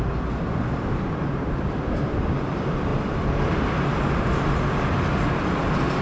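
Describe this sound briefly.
Steady low rumble of outdoor city and harbour ambience, heaviest in the bass.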